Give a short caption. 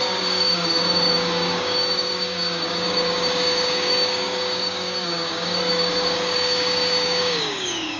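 Samsung Quiet Jet 1300 W bagged upright vacuum cleaner switching on and running loud, with a steady high whine over the motor hum, while it sucks up dirt through its hose.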